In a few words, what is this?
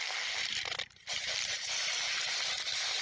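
handling noise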